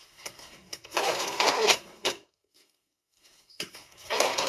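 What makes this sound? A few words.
fingerboard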